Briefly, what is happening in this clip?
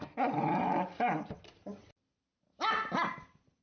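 A dog growling and barking in a run of drawn-out cries that dip and rise in pitch.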